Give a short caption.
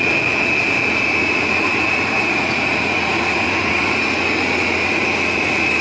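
Cast stretch film production line running, its winder turning rolls of film: steady machine noise with a constant high whine over it.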